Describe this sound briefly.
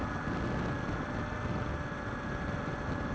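Multirotor drone's motors and propellers whining steadily, heard from its onboard camera, with a rush of wind. Several tones shift in pitch together now and then as the drone manoeuvres.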